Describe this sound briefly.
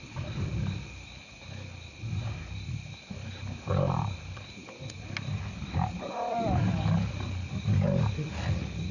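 A pride of lions growling over and over in low rumbles while crowded together feeding and squabbling.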